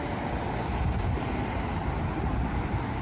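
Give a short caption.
Road traffic passing on the street beside the tracks, a steady rumble of car tyres and engines, with wind buffeting the microphone.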